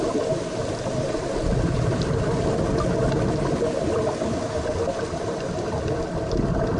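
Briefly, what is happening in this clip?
Muffled underwater sound recorded during a scuba dive: a low, steady wash of water noise with some bubbling.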